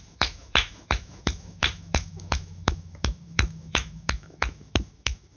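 A steady run of sharp, evenly spaced clicks or snaps, about three a second.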